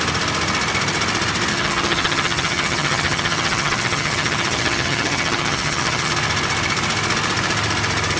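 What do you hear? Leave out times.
Automatic LoopSEW65 FIBC loop attaching sewing machine stitching through heavy woven bag fabric and lifting-loop webbing: a loud, steady, fast machine noise.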